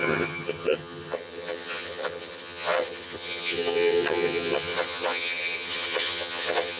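Bannock dough frying in hot oil in a non-stick pan on a Jetboil Genesis propane camp stove: a steady sizzle that swells from about two seconds in, with scrapes and taps of a wooden spatula as a patty is turned. A brief low steady tone sounds about halfway through.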